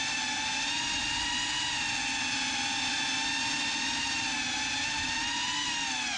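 GEPRC CineLog 35 cinewhoop's brushless motors and ducted propellers whining steadily in flight, their pitch dipping briefly and picking back up near the end as the throttle eases and returns.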